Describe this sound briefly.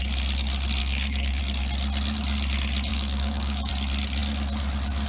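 Jet boat's exposed inboard engine idling with a loud, steady low rumble.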